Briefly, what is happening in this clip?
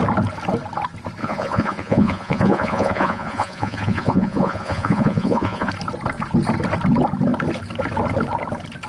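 Lake water splashing and lapping close against a paddled kayak: a continuous choppy wash with frequent irregular small slaps and gurgles.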